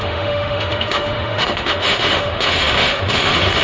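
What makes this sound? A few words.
arc welder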